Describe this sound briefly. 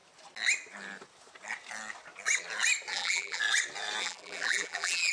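Piglets squealing in a rapid run of short, high-pitched squeals as they are carried upside down by their hind legs, in distress at being taken from the sow at weaning.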